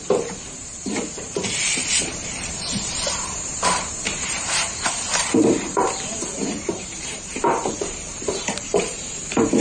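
Steady hiss from a gas-fired sac griddle's burner. A few short knocks come as a wooden rolling pin (oklava) lifts and turns a sheet of yufka bread on the hot metal.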